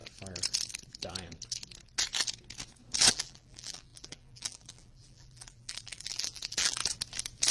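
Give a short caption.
Foil wrappers of 2020 Topps Stadium Club Chrome baseball card packs being torn open and crinkled by hand, in repeated spells of crackling with sharp clicks. Faint voices can be heard under it.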